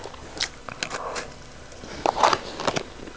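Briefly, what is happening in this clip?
Close-up crunching and chewing of powdery, chunky ice in the mouth: irregular sharp crunches throughout.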